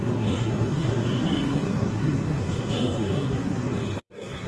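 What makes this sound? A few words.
vehicle noise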